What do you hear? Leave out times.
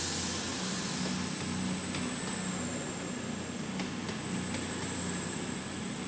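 CrossCountry Class 221 Super Voyager diesel multiple unit pulling out.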